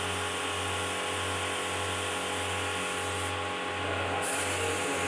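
Air compressor running with a steady, evenly pulsing hum while a hose-fed spray gun hisses as it sprays polish; the hiss drops away for about a second past the middle and then comes back.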